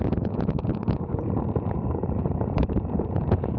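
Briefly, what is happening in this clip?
Mountain bike rolling and rattling over a rough dirt track while coasting, with wind on the camera microphone.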